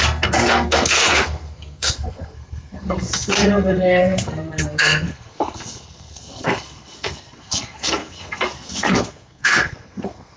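An indistinct voice with no clear words, together with short clicks and crinkles of a plastic water bottle being handled, opened and drunk from.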